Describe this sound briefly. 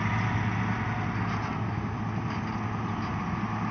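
Heavy diesel engines of a Cat D7R crawler bulldozer and a dump truck running at a steady speed.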